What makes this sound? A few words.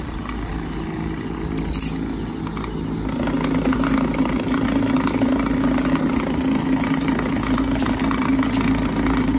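scissors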